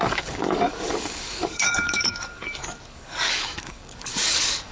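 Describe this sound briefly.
A loud crash as something breaks.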